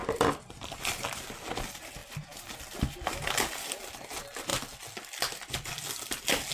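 Clear plastic shrink wrap being torn off a trading-card box and crumpled in the hands: a dense run of crinkling and crackling, with sharper snaps about half a second in and near the end.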